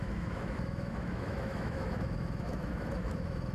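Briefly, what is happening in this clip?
Go-kart engines running hard during laps, heard from on board a kart with another kart just ahead. The engine note holds steady, its pitch wavering slightly up and down through the corners.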